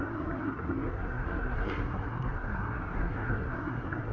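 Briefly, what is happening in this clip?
Steady low rumble of outdoor city background noise with no distinct events.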